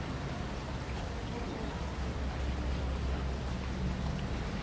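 Steady rushing hiss like rain, with faint voices underneath.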